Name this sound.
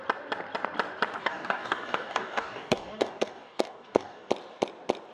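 airsoft pistol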